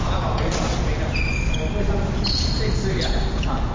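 Badminton rally on a wooden sports-hall court: a few sharp racket strikes on the shuttlecock, about a second in, near three seconds and again at the end, with short high squeaks of shoes on the hall floor in between.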